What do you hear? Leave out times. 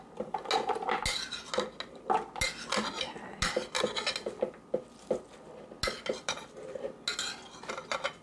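A spoon scraping and tapping against a plate as chopped tomatoes, basil and onion are pushed off it into a plastic food processor bowl: a string of irregular clinks and short scrapes.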